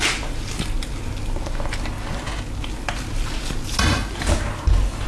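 Kitchen knife cutting a roasted turkey leg on a steel tray, the blade scraping and tapping against the metal. One sharp ringing clink of the blade on the tray about three and a half seconds in is the loudest sound.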